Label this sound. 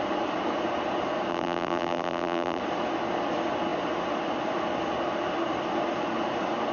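bus engine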